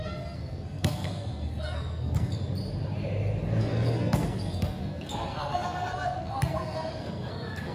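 A volleyball being struck during a rally: several sharp slaps, the loudest about half a second in, echoing in a large gym hall. A player's raised voice calls out in the second half, over a steady low hum.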